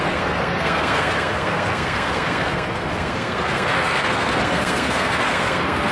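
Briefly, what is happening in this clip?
Coastal cargo ship passing, its diesel engine a steady low drone under the wash of water. Wind gusts buffet the microphone several times.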